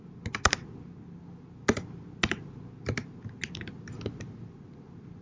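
Computer keyboard typing: scattered keystroke clicks, some single and some in quick runs, stopping about four seconds in.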